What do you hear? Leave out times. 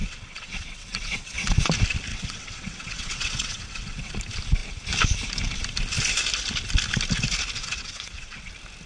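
Specialized Demo 7 downhill mountain bike rattling and clattering over loose rocky scree.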